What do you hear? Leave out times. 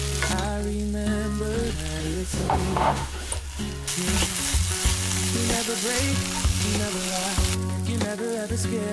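Chopped zucchini frying in butter in a pan, sizzling as it is stirred and scraped with a wooden spoon.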